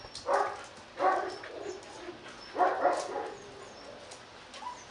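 Hmong bobtail dog vocalizing in three short bursts, about half a second in, just after a second, and around three seconds in.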